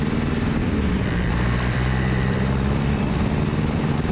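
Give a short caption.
The 10-litre engine of a 1914 Peugeot Indy 500 race car special running hard under load, heard from on board. The revs climb and fall back several times.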